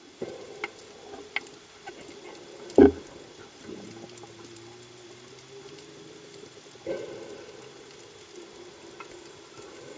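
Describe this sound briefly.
Underwater reef ambience heard through a camera housing: a faint continuous crackle of tiny clicks, typical of snapping shrimp, with irregular lower rushing swells from the diver's scuba breathing.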